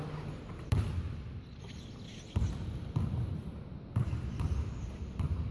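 A basketball bouncing on a hardwood gym floor: five or six separate low thuds at uneven intervals.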